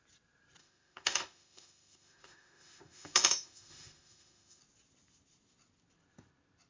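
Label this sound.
crochet tools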